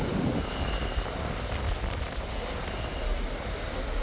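Strong wind buffeting the microphone: an uneven low rumble.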